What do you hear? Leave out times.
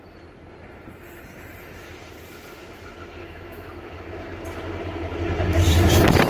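Trains passing close by on the tracks.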